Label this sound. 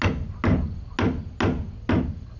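hand tool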